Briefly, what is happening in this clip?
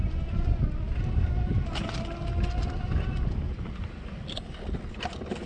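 Riding a hardtail electric mountain bike fast down sandy dirt singletrack: heavy wind buffeting on the microphone over the tyres rolling and crunching through sand and dry leaves.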